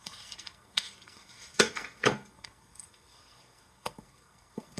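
A knife scraping and clinking against a small metal cake pan as cake is cut and lifted out, with a few sharp taps, the loudest about two seconds in. A small electric water-pump motor buzzes faintly and steadily underneath.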